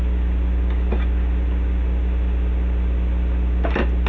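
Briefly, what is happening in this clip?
Desk fan running with a steady low electric hum.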